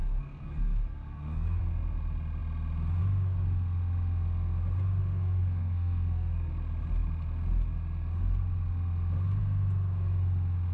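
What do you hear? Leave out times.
1986 Volvo 245 DL's carbureted B23A four-cylinder engine running at idle just after a cold start at −14 °C.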